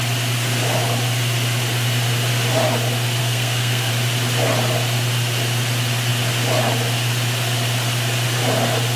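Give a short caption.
Belt-driven 2016 Speed Queen top-load washer in high-speed spin, the tub speeding up.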